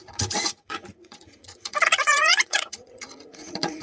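Cordless drill running in short bursts, its bit boring holes through the plastic of a milk crate, with light clicking and rattling of the plastic crate being handled.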